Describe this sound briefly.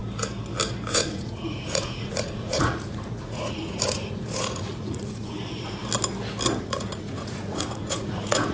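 Kitchen knife filleting a whole muksun whitefish on a wooden cutting board: faint, irregular crunching and clicking as the blade works along the backbone and through the rib bones, with short scraping strokes.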